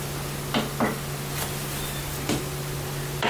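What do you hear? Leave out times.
Sharp clicks, several in close pairs, from the AC and DC power buttons of an EcoFlow River 2 Pro portable power station being pressed, over a faint steady low hum.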